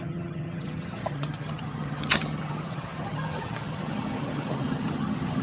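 A steady low mechanical hum like an engine running, with one sharp clank about two seconds in.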